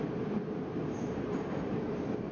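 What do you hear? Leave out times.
Metro train of the 81-717.5 type running through a tunnel, heard from inside the passenger car as a steady loud rumble.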